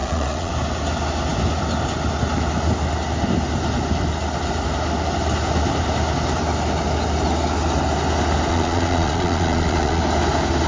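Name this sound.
combine harvester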